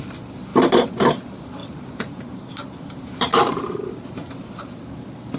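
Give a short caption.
Small scissors snipping thread and handled on a tabletop: a few sharp metal clicks and clatters.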